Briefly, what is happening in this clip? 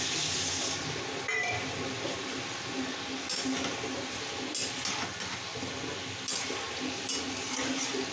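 Metal spatula clinking and scraping against a metal kadai as chicken pieces are stirred and turned in hot oil, over a steady sizzle.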